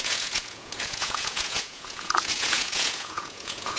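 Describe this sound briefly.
Plastic wrapping and padding crinkling and rustling as it is pulled and unwound by hand from a new ball-jointed doll.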